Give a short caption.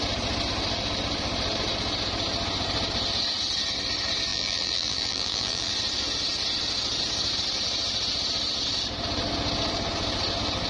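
Homemade circular sawmill running, its spinning blade ripping wooden planks lengthwise into rafters. Loud and continuous.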